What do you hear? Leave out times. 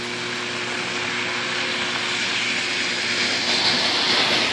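A car driving past on a wet, snow-covered road.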